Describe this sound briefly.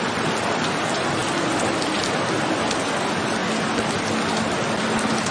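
A steady, even hiss like falling rain, with faint scattered ticks through it.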